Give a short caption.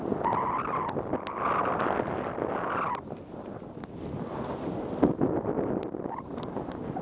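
Skis sliding and scraping over packed snow.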